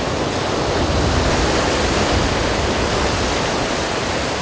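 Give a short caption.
Shallow surf washing up a sandy beach.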